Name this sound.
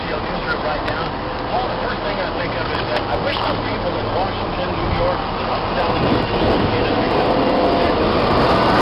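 wheel loader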